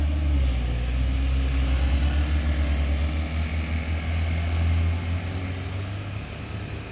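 Light truck's diesel engine pulling hard up a steep climb with a load, a steady deep drone that eases off over the last couple of seconds as the truck moves away.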